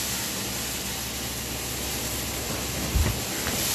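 Christmas inflatable's blower fan running steadily, a hiss with a low hum, as the just-repaired inflatable fills with air. A short low thump about three seconds in.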